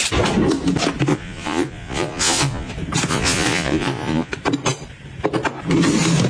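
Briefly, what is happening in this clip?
Close-up handling sounds: many quick taps, knocks and rustles as things are set in place. Paper drink cartons go onto a glass fridge shelf, a plastic foil-roll dispenser is opened and loaded, and items are laid into a kitchen drawer.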